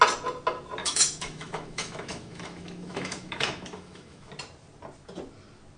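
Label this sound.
transmission gears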